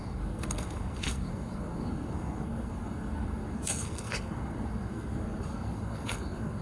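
About five short, sharp clicks or snips of hand tools being worked, the loudest about three and a half seconds in, over a faint low hum.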